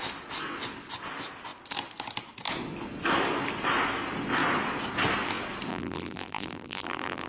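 A small dog's paws and claws tapping and thumping on a glass tabletop, with scuffling noise, many short taps throughout.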